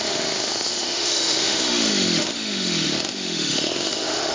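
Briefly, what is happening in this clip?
Two-stroke backpack brush cutter with a round metal blade, its engine running at high revs while cutting weeds.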